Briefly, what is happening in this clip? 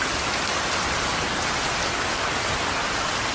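Steady rain falling in an even hiss.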